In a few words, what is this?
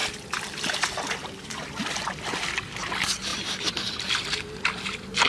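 water splashing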